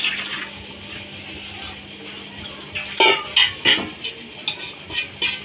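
Water from parboiled rice pouring and splashing out of a metal pot, then metal pots and a spoon clanking and clinking against each other about three seconds in.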